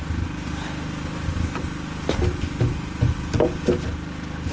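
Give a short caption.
Rough-sawn spruce boards being set down and shifted into place on a deck frame: scattered wooden knocks and thumps.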